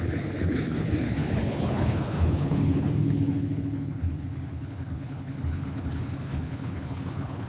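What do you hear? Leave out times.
Motor vehicle noise.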